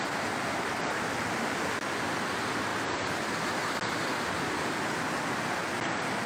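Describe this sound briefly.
Flood-swollen river water rushing fast, a steady, even noise with no let-up.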